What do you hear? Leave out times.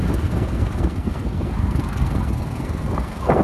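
Wind buffeting the microphone: a loud, uneven low rumble that swells and drops in gusts.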